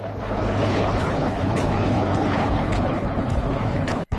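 Kawasaki P-1's four turbofan engines heard in flight: a steady jet noise over a low hum, cutting out for an instant near the end.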